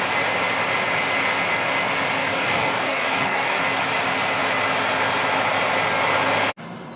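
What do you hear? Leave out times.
Case IH 8120 Axial-Flow combine working a wheat field close by: a loud, steady machine drone with a high whine.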